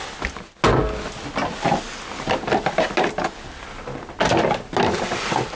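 A sudden loud thunk a little over half a second in, then a run of knocks and rattles, with another cluster about four and a half seconds in: objects being handled at a clothes closet.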